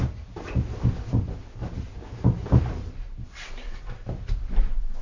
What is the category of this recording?
Sound effects > Objects / House appliances